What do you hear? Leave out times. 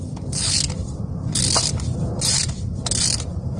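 Hand ratchet on a spark plug socket and extension, unscrewing a spark plug from a 2.0 L Ford engine.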